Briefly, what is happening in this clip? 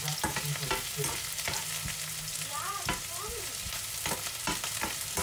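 Sliced onions sizzling in a frying pan, stirred with a plastic spatula that scrapes and taps against the pan many times.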